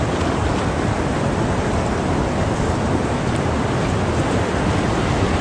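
Rushing whitewater of a river rapid heard close up from a kayak, a steady even wash of water noise. It cuts in abruptly about a third of half a second in.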